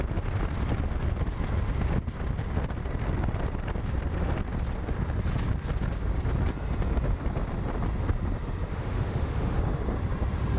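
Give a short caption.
Cruiser motorcycle under way with heavy wind rush on the microphone.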